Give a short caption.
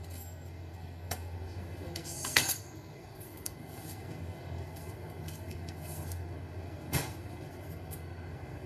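Kitchen knife slicing a red onion on a wooden cutting board: irregular knocks of the blade meeting the board, over a steady low hum.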